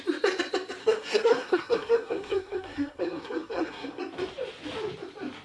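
A person sobbing in quick, high-pitched, choppy bursts, several a second, growing fainter toward the end.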